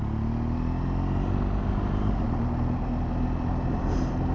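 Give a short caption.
BMW R1200GS Adventure motorcycle's boxer twin engine running on the move.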